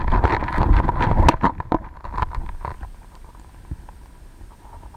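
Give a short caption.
Creek water heard through an underwater camera: a hissing rush full of small clicks and knocks.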